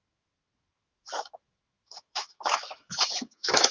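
A few short, soft rustles of paper sheets being handled, starting after about a second of silence and coming more often near the end.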